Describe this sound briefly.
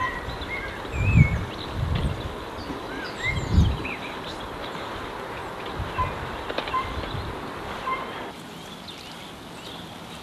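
Birds calling.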